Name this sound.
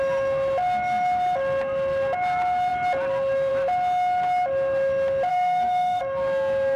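level crossing alarm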